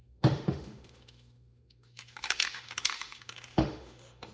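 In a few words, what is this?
spray can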